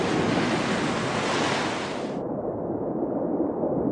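Steady rushing noise with no distinct events; about two and a half seconds in its hiss abruptly loses its upper range and goes duller.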